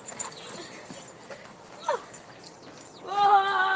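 A short falling squeak about halfway through, then a single high call held at a steady pitch for almost a second near the end.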